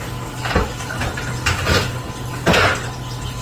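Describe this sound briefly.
A few short, soft bumps and rustles from hands working at a counter.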